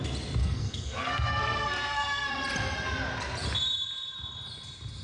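Basketball bouncing on a hardwood gym court during play, with the echo of a large hall. A long high-pitched tone starts about three and a half seconds in.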